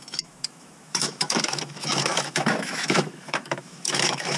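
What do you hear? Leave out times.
Scrap being broken apart by hand: irregular knocks, clanks and clatter of parts being pulled and dropped.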